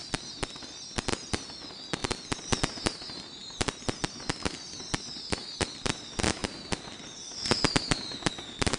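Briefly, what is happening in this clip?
Fireworks display.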